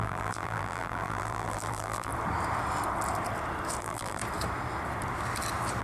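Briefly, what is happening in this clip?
Boning knife cutting meat away from the inside of a snapping turtle's shell, with a few small ticks and clicks of the blade against shell and bone over a steady background hiss.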